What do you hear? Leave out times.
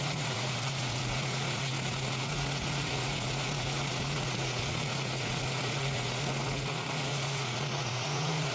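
Husqvarna 325iLK battery string trimmer spinning square .080 trimmer line at a steady high speed while edging grass along a concrete sidewalk: a constant whirring hum with a dense hiss of cut grass and line striking the pavement edge.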